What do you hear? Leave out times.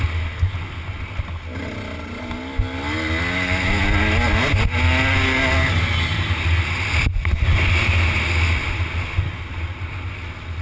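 Dirt bike engine revving up and easing off again and again as it is ridden round a motocross track, with several rising runs in pitch. Heavy wind rumble on the helmet-mounted microphone runs under it.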